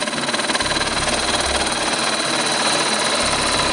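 Home-made woodturning lathe, driven by an old washing-machine motor, running steadily while a turning tool cuts into a spinning pallet-wood spindle: a dense hiss of cutting with a steady high whine.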